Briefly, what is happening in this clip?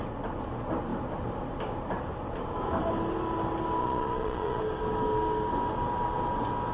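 JR East E501 series electric train heard from inside a motor car: steady wheel-on-rail running noise with occasional knocks.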